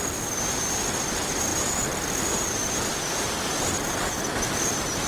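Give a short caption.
Onboard audio of an FX-61 flying wing at full speed just above the ground.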